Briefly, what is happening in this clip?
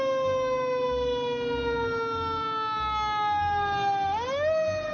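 Fire truck siren wailing.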